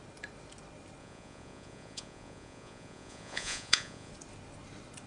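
Pastry brush working a liquid coating onto soft shaped dough buns on a parchment-lined baking tray. Faint scattered small ticks and dabs, then a short rustling swish about three seconds in that ends in a sharp click, the loudest sound.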